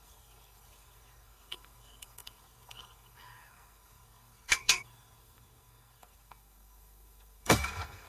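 Small metallic clinks as a teaspoon of petrol and a lager can are loaded into a firework mortar, with two sharp clinks about four and a half seconds in. About three seconds later comes a single loud bang: petrol vapour in the mortar, lit by a spark plug in its side, burns and fires the can out.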